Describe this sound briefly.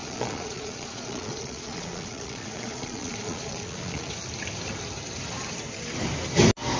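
A courtyard fountain's water splashing steadily.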